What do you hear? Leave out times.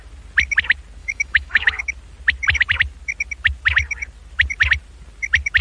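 Recorded common quail calls played as a lure to draw quail in: quick series of short, high chirping notes mixed with harsh rasping krrk notes, over a steady low hum.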